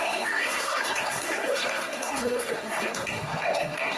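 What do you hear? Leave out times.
Indistinct voices chattering.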